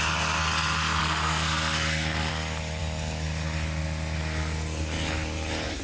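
Small gas engine of outdoor yard equipment running steadily, dying away about six seconds in. A short wavering hum from a person's voice follows just after.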